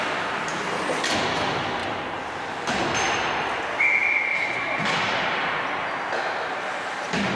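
Ice hockey play in a rink: a steady wash of rink noise broken by about five sharp knocks of puck, sticks and boards. A short, steady high tone sounds for about a second around the middle.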